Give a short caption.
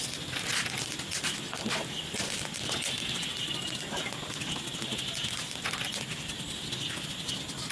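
Molten metal poured into a mould pressed in sand, with scattered crackling and clicks throughout.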